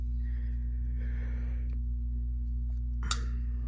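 Shirogorov Quantum folding knife being closed by hand: faint handling, then a single sharp click about three seconds in as the blade snaps shut. A steady low electrical hum sits underneath.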